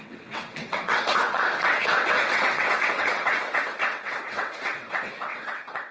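The arpa's (Paraguayan harp's) last note dies away, then audience applause starts about half a second in and is cut off abruptly near the end.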